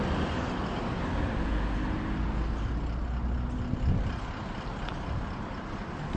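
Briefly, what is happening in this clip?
Road noise from an SUV's engine and tyres as it pulls out across the street and drives off, the rumble fading gradually.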